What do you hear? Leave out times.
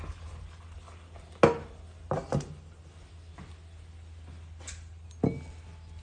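Ceramic bowls and dishes being set down on a table and knocking together: a handful of separate clinks and knocks.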